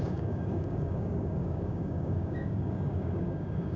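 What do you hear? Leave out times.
Steady rumble of a commuter train running, heard from inside the carriage.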